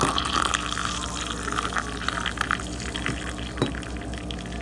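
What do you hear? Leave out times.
Tamarind juice poured from a pot into a glass tumbler.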